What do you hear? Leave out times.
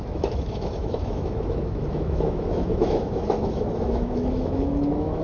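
A vehicle running over a steady low rumble.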